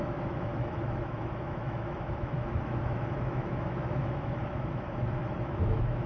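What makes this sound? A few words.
rumble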